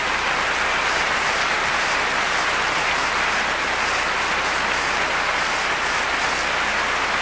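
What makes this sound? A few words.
audience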